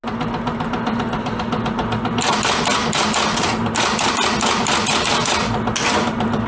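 Typewriter keys clacking in quick runs, broken by short pauses, then a single bell ding near the end, over a steady low hum.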